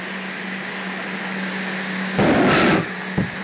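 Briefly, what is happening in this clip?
Jet dragster's turbine engine running.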